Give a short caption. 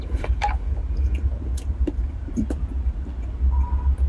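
Close-up mouth sounds of biting and chewing soft cream-filled sponge cake roll: scattered wet clicks and smacks, with occasional taps of a plastic food tray, over a steady low hum.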